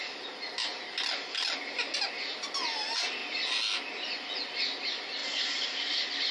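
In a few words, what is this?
parrot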